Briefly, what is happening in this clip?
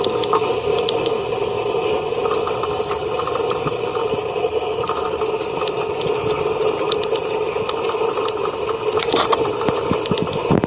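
Steady outdoor background noise with scattered faint clicks.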